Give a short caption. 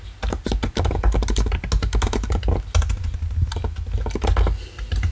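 Typing on a computer keyboard.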